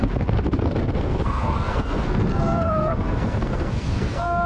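Wind rushing over the microphone of a water coaster boat at speed, with a hiss of water spray near the end as it splashes down. Short cries from a rider, then a long held shout starting near the end.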